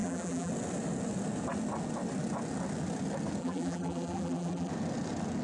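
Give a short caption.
Racing go-kart engines running on a dirt track, a loud, steady engine sound with no let-up.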